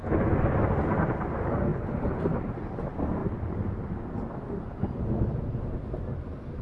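A thunderclap breaks in suddenly about a third of a second in and rolls on as a deep rumble. It is loudest over the first couple of seconds and then slowly eases without dying away.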